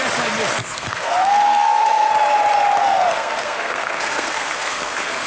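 Studio audience applauding, with a drawn-out voice held over the clapping for about two seconds, starting just after half a second in.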